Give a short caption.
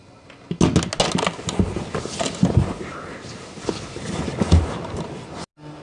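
Close rustling and handling noise broken by many sharp clicks and knocks.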